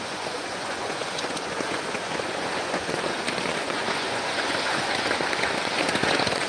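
Floodwater splashing and sloshing on a knee-deep flooded street, as a steady wash of water noise that grows louder and choppier over the last couple of seconds.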